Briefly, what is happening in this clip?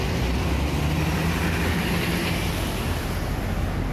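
Street traffic: cars, a van and a minibus driving past with a steady engine and tyre noise.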